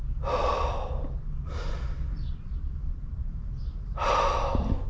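A man's heavy breathing: three loud breaths, about half a second, two seconds and four seconds in, after he has been startled by a door blown shut by the wind.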